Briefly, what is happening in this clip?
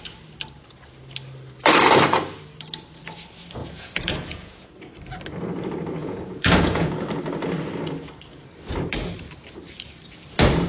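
Metal tool clicking, knocking and scraping against a CP4 high-pressure diesel fuel pump on a steel bench while a piston is pried out. There are a few sharp knocks with ringing, with smaller clicks and scraping between them.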